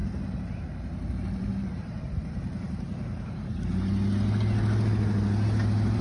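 Off-road vehicle's engine running, growing louder and holding a steady higher drone from about three and a half seconds in, as if given more throttle.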